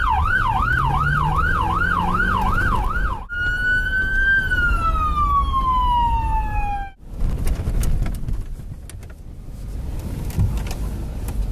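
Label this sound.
police siren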